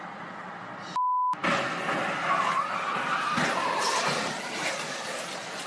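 A censor bleep a little over a second in, then a loud crash as a dump truck with its bed raised strikes a highway sign gantry and overturns. Sharp knocks give way to a long scraping and skidding noise that slowly dies away, heard from inside a following car.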